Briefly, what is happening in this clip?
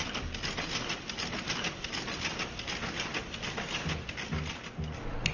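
Cigar factory machinery running.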